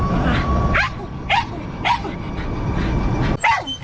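A dog barking and yipping in short, sharp calls that drop in pitch, about four of them, over a low rumble that falls away about three and a half seconds in.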